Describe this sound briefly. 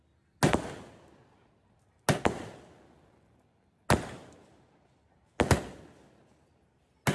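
A 30-shot multi-colour aerial shot cake firing.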